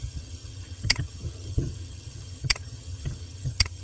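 A computer mouse clicking three times, roughly a second apart, with faint low thumps in between.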